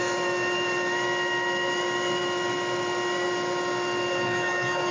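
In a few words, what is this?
dust collector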